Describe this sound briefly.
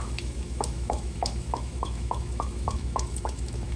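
Soy sauce and oil popping and crackling in a hot frying pan with the heat off.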